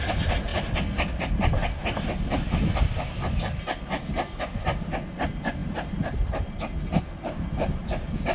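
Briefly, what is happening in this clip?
Cumbres & Toltec narrow-gauge steam train rolling past, its coaches rumbling and clicking over the rails.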